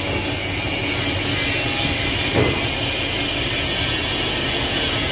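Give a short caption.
Steady machine noise: a constant low hum with a hiss over it.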